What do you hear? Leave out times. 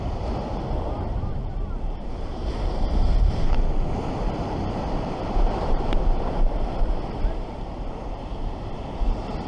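Strong wind buffeting the microphone over surf washing up the beach.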